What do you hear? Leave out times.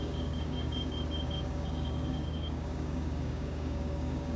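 Kubota KX71 mini excavator's diesel engine idling steadily, with a few sharp metal clicks scattered through.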